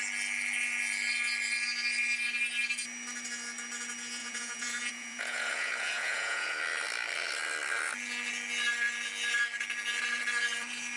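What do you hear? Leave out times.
A few faint handling clicks.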